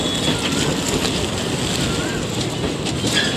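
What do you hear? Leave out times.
Indian Railways ICF passenger coaches rolling slowly past along a platform: a steady rumble of wheels on the rails, with brief high squeals now and then.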